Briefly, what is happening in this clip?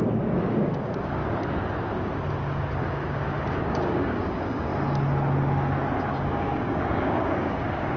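Air tankers flying low overhead.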